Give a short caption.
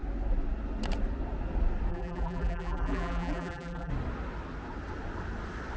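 Urban road traffic: cars and an articulated city bus passing through an intersection, a steady low rumble of engines and tyres.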